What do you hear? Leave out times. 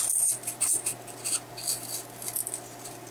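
Small scissors snipping around a printed paper template: quiet, short, irregular snips in small clusters.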